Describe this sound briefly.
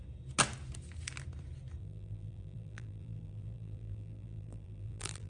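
Plastic blister packaging of embossing folders being handled.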